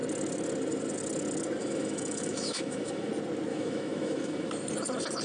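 Light scratching and a few sharp clicks as paint is scraped and worn off a plastic scale model, with one clear click about two and a half seconds in and a small cluster near the end, over a steady background hum.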